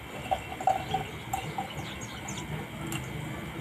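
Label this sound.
liquid pouring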